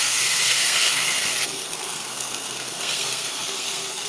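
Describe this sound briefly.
Cooking oil and onion slices sizzling in a metal kadai, stirred with a spatula. It starts with light crackling as the oil heats.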